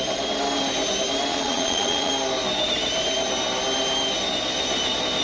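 Cordless drill running steadily under load, its big bit drilling out a spot weld in a truck rocker panel's sheet steel. The motor stops near the end.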